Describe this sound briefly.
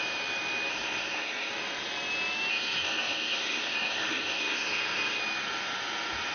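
Handheld hair dryer running.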